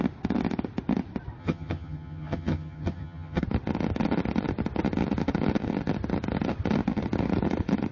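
Aerial firework shells bursting in quick succession: a barrage of sharp bangs over a continuous crackle, growing denser about three and a half seconds in.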